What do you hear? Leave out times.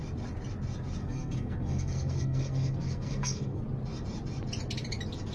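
Lovebirds chirping.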